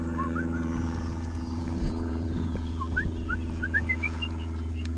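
An engine running steadily at one speed, a low even drone, with short rising high-pitched whines over it, one after another.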